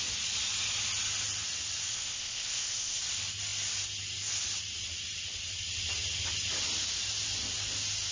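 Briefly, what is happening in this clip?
Neiko 31207A HVLP mini gravity-feed spray gun hissing steadily as it sprays automotive base coat, with a low steady hum underneath.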